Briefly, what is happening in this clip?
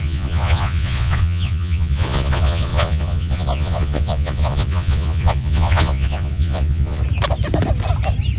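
Birds chirping and clucking over a steady low rumble.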